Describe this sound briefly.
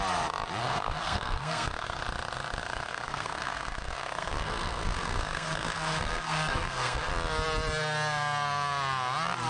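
Modified two-stroke racing chainsaws at full throttle, cutting through a squared timber beam. The engine pitch rises and falls again and again as the saws bog in the cut and rev free, with more than one saw running at times.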